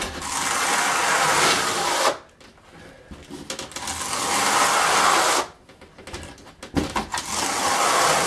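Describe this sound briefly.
Steel notched trowel scraping through a bed of thinset mortar on a subfloor, combing it into uniform ridges.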